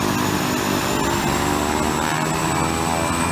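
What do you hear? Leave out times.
Twin Pratt & Whitney Canada PT6A-28 turboprop engines of a Piper Cheyenne II running on the ground with propellers turning, a steady turbine whine over the propeller drone.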